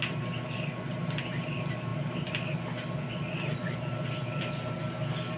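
Twin-tub washing machine's wash tub agitating: a steady motor hum with irregular splashing and sloshing of water and clothes. The machine is broken and keeps turning without stopping.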